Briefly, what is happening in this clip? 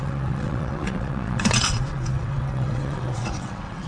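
Metal parts and a hand tool clicking and scraping inside a 42RE automatic transmission case as a snap ring is worked out.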